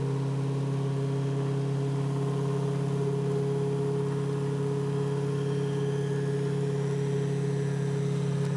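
Monopole pulse motor with an SSG-style trigger circuit running steadily at speed: a constant low hum with fainter higher tones above it.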